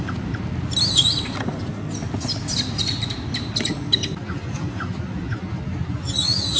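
Baby macaque crying with high, wavering screeches, begging to nurse from its mother. There are two longer bouts, about a second in and near the end, and a run of short squeals between them.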